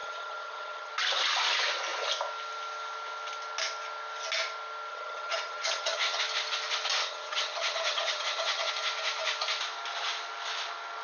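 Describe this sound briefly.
Washed salad greens being drained at a kitchen sink.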